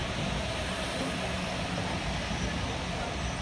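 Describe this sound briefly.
Train running on the line: a steady rumble of wheels on rail.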